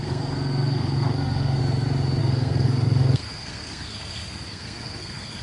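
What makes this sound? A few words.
engine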